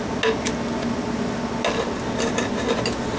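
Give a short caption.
A spatula scraping thick cake batter out of a mixing bowl into a Bundt pan, with irregular sharp clinks and knocks as it taps against the bowl.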